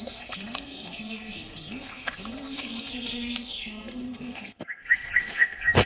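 Birds calling: rapid, repeated high falling chirps for most of the clip, then a quick run of short rising notes near the end, with a lower repeated call underneath. Two sharp clicks sound near the end.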